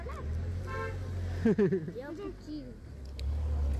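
A vehicle horn toots briefly about a second in, over a steady low rumble of street traffic.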